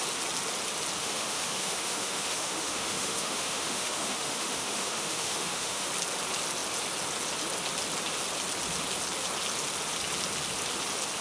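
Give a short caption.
Steady rain falling, an even hiss that holds the same level throughout with no surges or pauses.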